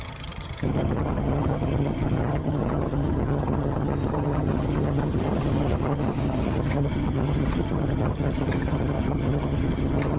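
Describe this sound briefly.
Wind rushing and buffeting over the camera microphone while riding a gravel bike.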